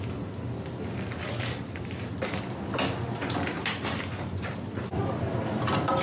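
A few light knocks and clinks, scattered and irregular, over a faint steady low hum.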